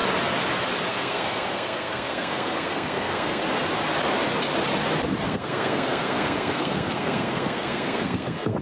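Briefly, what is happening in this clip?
Steady rush of wind and rough open sea churning alongside a moving ship, with wind buffeting the microphone.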